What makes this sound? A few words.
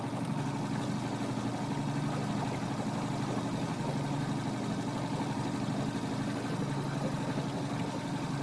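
boat motor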